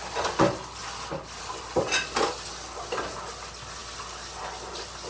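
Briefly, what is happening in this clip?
Kitchen sink faucet running while dishes are washed by hand.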